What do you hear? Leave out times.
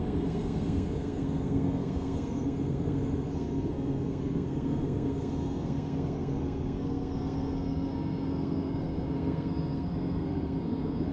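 A MAN Lion's City city bus heard from inside the passenger cabin while under way: its diesel engine and drivetrain run steadily, and a thin high whine drifts slowly up and down in pitch.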